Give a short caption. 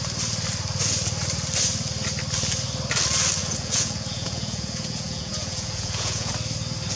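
Forest ambience: a steady high drone and a low hum throughout.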